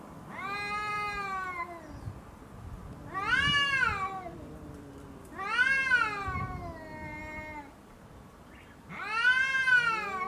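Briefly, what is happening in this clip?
Two domestic cats yowling at each other in a standoff before a fight.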